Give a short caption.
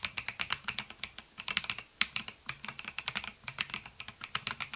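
Steady fast typing on a mechanical keyboard with Keychron Banana tactile switches: a dense stream of key clacks, broken by a few short pauses.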